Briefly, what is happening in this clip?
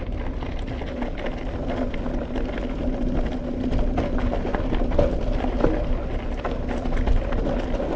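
Mountain bike riding along a dirt single-track trail: tyres rolling over packed dirt, with a steady buzzing hum from the bike and small irregular rattles over bumps.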